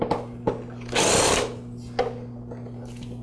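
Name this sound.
electric screwdriver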